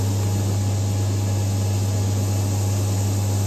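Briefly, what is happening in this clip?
Vulcan FC500 flatbed cutting table's vacuum hold-down blower running: a steady low hum with an even rush of air. A few faint light ticks from the sheet being handled on the bed.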